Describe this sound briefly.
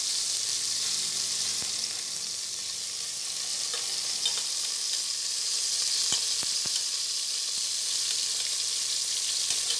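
Chicken wings sizzling steadily as they fry in oil in a metal pressure cooker pot. A slotted spatula turns them.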